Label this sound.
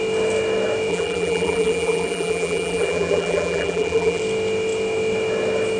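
electrical hum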